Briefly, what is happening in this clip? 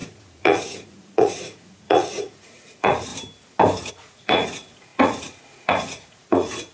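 A hand-held sharpening stone stroked repeatedly along the steel edge of an antique one-hand adze, honing the blade.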